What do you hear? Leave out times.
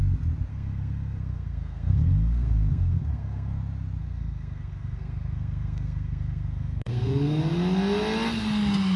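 Honda Fit's 1.5-litre inline-four through a Spoon N1 cat-back exhaust and Spoon B-pipe, idling.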